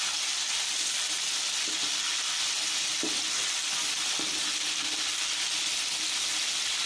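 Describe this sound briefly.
Whole shell-on shrimp sizzling steadily in hot oil in a wok, with a few brief knocks and scrapes of a metal spatula against the pan as they are turned over one by one.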